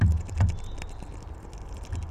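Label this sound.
feeding birds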